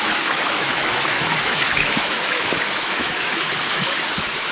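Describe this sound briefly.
Small mountain brook rushing and trickling over rocks, a steady wash of water.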